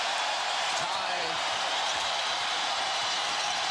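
Steady noise of a basketball arena crowd, with a basketball being dribbled on the hardwood court.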